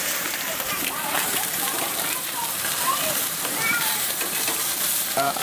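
Whole fish sizzling on the hot oiled cast-iron grate of a Weber Genesis II E-410 gas grill with the lid open: a steady crackling hiss of frying.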